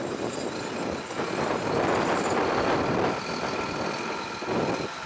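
Heavy earthmoving machinery at work: a diesel engine running under load, its noise swelling and easing several times.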